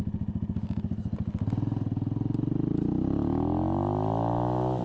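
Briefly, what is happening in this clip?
Venom Ghost Chopper 250 motorcycle engine pulling away.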